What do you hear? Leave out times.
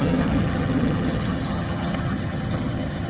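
Fiori D100 water truck's diesel engine running steadily as the truck drives, its note stepping up and down a few times, with the hiss of its water spray over it.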